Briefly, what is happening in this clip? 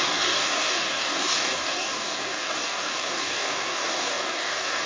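Turbine-powered scale Hughes 500E model helicopter lifting off and flying: a steady turbine hiss and whine mixed with rotor noise.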